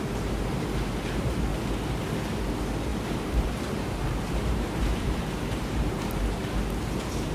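Steady background hiss of courtroom room tone picked up by open microphones, with no speech and only a few faint small knocks.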